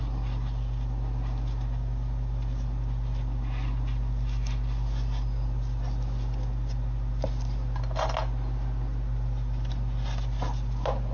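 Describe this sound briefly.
Small hand tools and leather being handled on a workbench.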